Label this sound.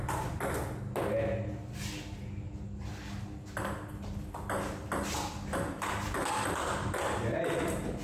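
table tennis ball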